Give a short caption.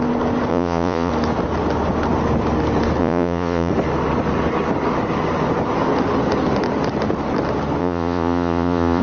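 Audi TT's engine heard from inside the cabin under way on a race track, over steady road and wind noise.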